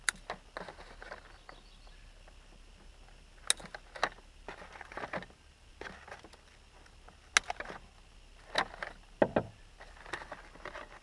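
Unpacking a bike seatpost from its cardboard box: irregular clicks, taps and short rustles of cardboard inserts and plastic packaging being handled.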